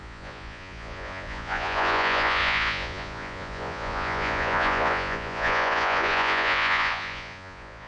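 Sea waves washing in and drawing back, the rushing noise swelling and fading in three surges a couple of seconds apart, over a faint steady low hum.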